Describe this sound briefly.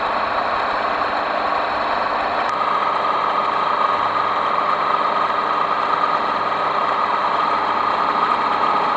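Mini lathe running with a steady whine from its motor and gearing as it turns a metal bar with an MGMN200 grooving insert.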